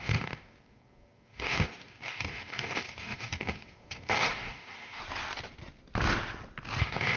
Sound effects > Objects / House appliances
Various sounds made from cardboard.